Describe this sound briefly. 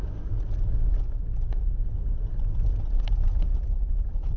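A vehicle driving over soft beach sand: a loud, steady low rumble of engine and drive noise.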